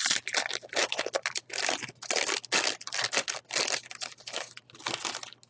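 Foil wrapper of a Topps baseball card pack crackling and crinkling as it is opened and crumpled in the hands. The crackles come in an irregular run and stop about five seconds in.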